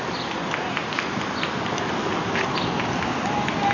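Footsteps of someone walking outdoors, short irregular steps about two or three a second, over a steady city background noise with faint distant voices.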